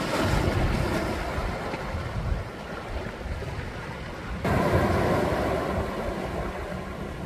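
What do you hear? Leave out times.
Sea waves breaking against shore rocks and washing back, a rushing surf that swells and ebbs.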